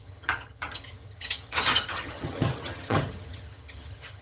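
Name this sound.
kitchen utensils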